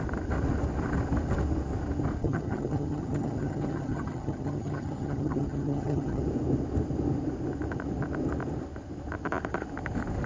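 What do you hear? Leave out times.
Motorcycle running at road speed, its engine rumble mixed with steady wind rush on the microphone.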